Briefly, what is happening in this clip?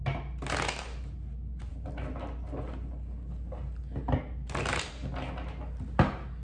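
A deck of tarot cards being shuffled by hand.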